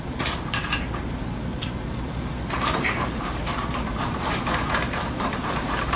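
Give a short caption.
Scattered metal clicks and knocks as a tension control bolt and its washer and nut are handled and fitted into a bolt tension tester, over a steady low hum.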